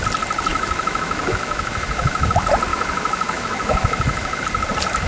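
Wind buffeting the microphone in low, uneven gusts that grow stronger near the end. Under it runs a steady, high, fast-pulsing trill.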